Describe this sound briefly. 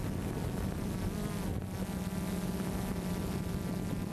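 DJI Phantom 2 Vision+ quadcopter's motors and propellers buzzing steadily in flight.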